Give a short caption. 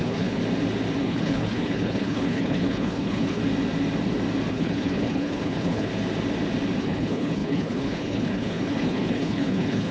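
Bobcat compact excavator's diesel engine running steadily under load, with its hydraulics working as the bucket digs a trench. Heard from inside the closed cab.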